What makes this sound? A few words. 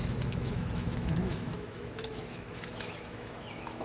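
leaf rustling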